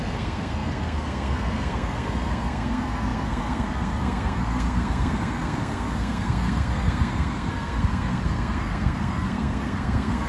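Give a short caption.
Road traffic on a city street.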